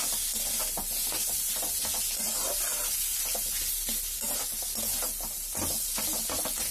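Metal spatula stirring and scraping grated radish and peas around a kadai, with irregular scrapes against the pan over a steady sizzle of the mix frying in oil.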